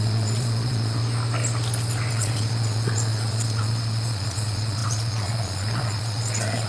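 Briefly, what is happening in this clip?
Siberian huskies play-fighting.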